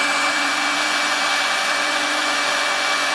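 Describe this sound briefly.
Makita RT0700C trim router running at full speed with a steady high whine, its 13 mm straight bit cutting a through-slot in an MDF jig plate.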